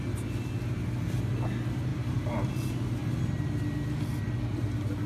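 Steady low machine hum, like a restaurant's ventilation or cooler running, with a few faint short noises and a brief hiss near the end.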